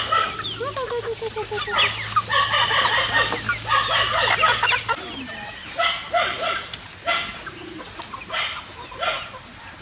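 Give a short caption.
Chickens clucking.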